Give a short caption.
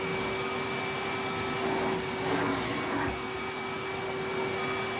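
Hoover Commercial tub vacuum cleaners running: a steady motor whine with airflow hiss as the floor tool is pushed over carpet.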